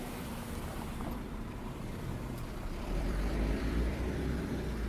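Road traffic: a motor vehicle's low rumble swells a little over halfway through and stays loud, as a car or other vehicle passes close by.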